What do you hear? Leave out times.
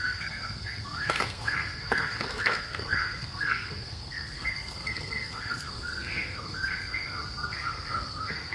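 Forest ambience: birds calling over and over, with a steady high-pitched insect drone underneath.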